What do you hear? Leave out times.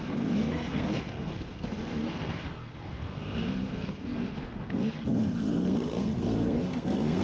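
Dirt bike engine being ridden off-road, the revs rising and falling constantly as the throttle is worked over bumpy ground.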